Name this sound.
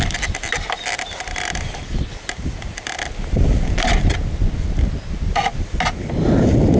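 motorcycle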